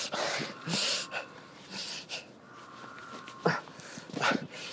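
A man breathing hard close to the microphone, a run of short, irregular gasping breaths.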